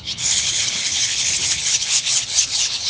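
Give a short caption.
Barn swallow nestlings begging for food: a raspy chorus of rapid high chirps.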